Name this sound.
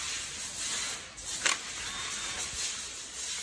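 impact wrench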